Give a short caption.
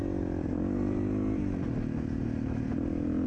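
Off-road vehicle engine running under constantly changing throttle.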